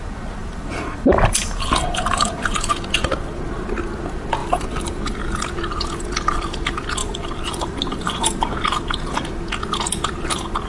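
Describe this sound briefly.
A person biting and chewing a skull-shaped dessert close to a clip-on microphone, with crunching.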